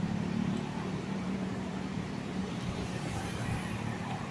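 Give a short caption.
Road traffic passing close by.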